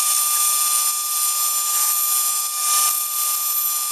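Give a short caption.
Bench belt sander running with a steady whine while a wooden knife handle is pressed against the moving belt again and again.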